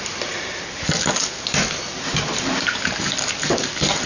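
Chef's knife slicing horizontally through a raw boneless chicken breast to butterfly it: faint, scattered wet squelches and clicks, the sharpest about one and a half seconds in.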